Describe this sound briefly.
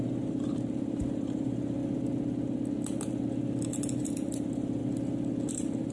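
Doritos tortilla chips being bitten and chewed, with scattered short crisp crunches over a steady low hum.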